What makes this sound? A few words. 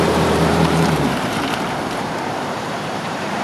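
car engine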